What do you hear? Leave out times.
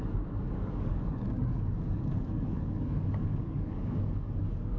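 Inside a moving car: steady low rumble of engine and tyre road noise while driving.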